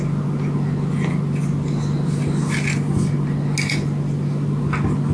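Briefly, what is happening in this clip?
Sharp clicks of plastic parts on a Papa Toys PPT-02 Fire Engine transforming robot figure as its joints are moved and parts snapped into place by hand.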